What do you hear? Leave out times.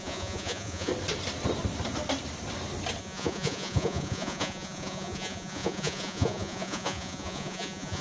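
Pneumatic card hot stamping machine running: frequent sharp, irregular clicks and clacks from its moving cylinders and card carriers over a steady mechanical hum.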